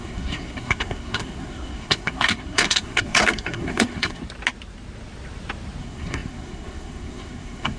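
Thin plastic water bottle crackling as it is handled and its screw cap twisted open: a run of sharp clicks and crinkles, densest in the first half, then quiet.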